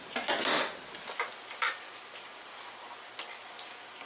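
Light clicks and knocks of thin wooden strips and a glue bottle being handled and set down on a wooden workbench. The loudest knock comes about two-thirds of a second in, followed by a few fainter ticks.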